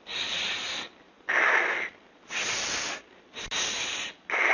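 A man exhaling in short hissed consonants as a diaphragmatic breathing exercise for singing: five bursts of under a second each with brief pauses between. Sharp 's' hisses alternate with lower, rougher 'ch' sounds, and one burst starts with a light click like a 'k'.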